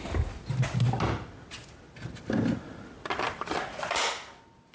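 Irregular clicks and knocks of hand tools on metal as bolts are worked loose, with a longer, louder noise about four seconds in.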